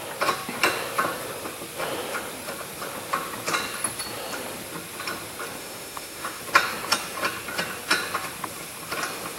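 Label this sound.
gas regulator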